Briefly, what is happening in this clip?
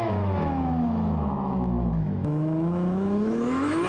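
A person imitating a car engine with their mouth into a microphone, the revs climbing to a peak and falling away.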